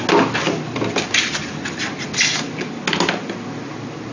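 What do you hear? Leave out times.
Handling noise of unpacking: a cardboard sleeve and box rustling and scraping, with sharp clicks and knocks of a plastic-framed airsoft gas blowback pistol (WE M&P) being handled. The noises come in scattered clusters.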